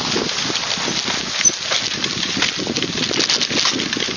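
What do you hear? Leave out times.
Mountain bike riding fast over a rough dirt trail, heard from a handlebar-mounted camera: continuous rattling and knocking as the bike jolts over the ground, with wind buffeting the microphone.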